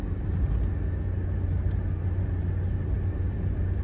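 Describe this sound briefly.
Toyota Carina heard from inside the cabin while driving along: a steady low engine drone with road rumble.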